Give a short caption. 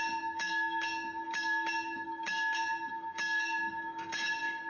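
Two electric bells of an FS 64 railway level crossing ringing with rapid, even strikes: the warning that the crossing is closing for an approaching train.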